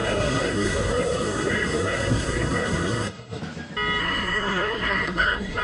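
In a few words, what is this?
vehicle horn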